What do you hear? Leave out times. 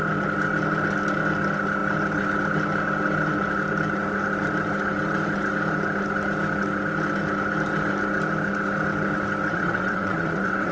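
Electric line-spooling machine running steadily, winding fishing line onto a reel spool: a constant hum with a high whine over it.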